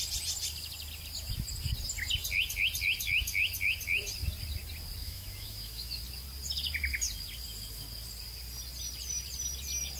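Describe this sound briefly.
Outdoor ambience of small birds chirping in short calls and quick trills, over a low rumble and a faint steady high tone.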